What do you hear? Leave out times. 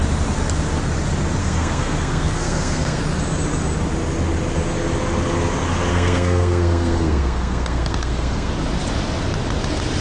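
Street traffic noise with a large diesel engine running low and steady, like the coach bus idling at the curb.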